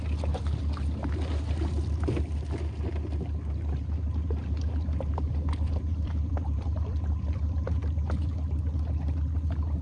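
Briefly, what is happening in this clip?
Boat engine running at a low, steady idle hum while a crab trotline runs up over a side-mounted roller, water trickling and splashing off the line.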